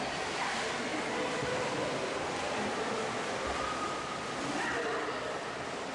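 Echoing indoor swimming pool: a steady wash of water noise as a child splashes along on a foam noodle, with faint distant voices in the hall.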